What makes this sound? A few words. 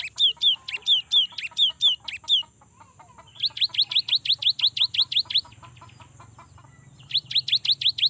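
tit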